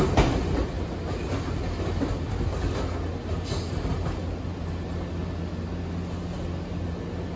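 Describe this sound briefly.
Nankai electric commuter train running past over the station's points and curves: a rapid run of wheel clacks over rail joints and switches.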